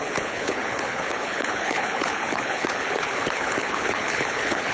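Audience applauding steadily, with sharper claps from someone close by standing out about three times a second.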